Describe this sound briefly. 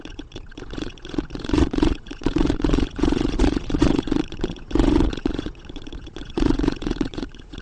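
Bicycle rattling and bumping over a rough lane, with a low rumble on the camera microphone.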